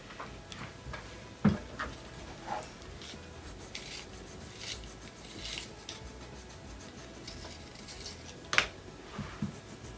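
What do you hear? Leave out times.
Colored pencils scratching and rubbing on paper in short shading strokes, faint.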